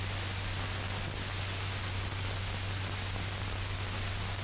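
Steady hiss and low hum of an old film soundtrack, with no other sound.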